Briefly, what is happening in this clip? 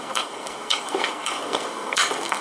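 Eating sounds.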